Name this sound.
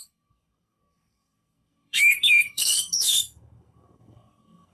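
thrush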